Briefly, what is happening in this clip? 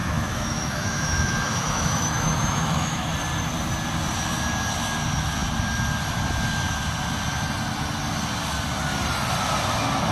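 The single-engine skydiving plane runs as it taxis across the grass: a steady high whine over propeller and engine noise.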